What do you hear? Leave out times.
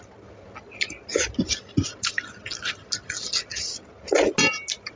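Eating rice and curry by hand: fingers scraping and gathering wet rice on a steel plate, with chewing sounds, in many short, irregular clicks and smacks.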